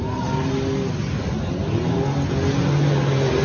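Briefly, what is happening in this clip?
Several demolition derby cars' engines revving up and down at once, their pitches rising and falling over one another.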